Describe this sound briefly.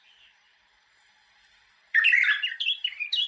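A caged bulbul singing short phrases of quick, varied chirping notes, in four bursts with pauses between them.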